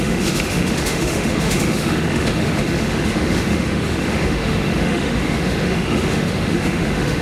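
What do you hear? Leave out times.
Cabin noise of a Boeing 737-800 taxiing: a steady low rumble from its CFM56 engines at low taxi thrust and its wheels rolling on the taxiway, with a hiss above.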